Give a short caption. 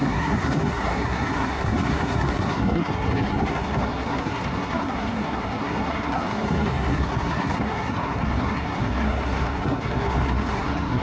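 1995 International 4900 truck's diesel engine running steadily while its National N80 crane is worked and the boom swings round.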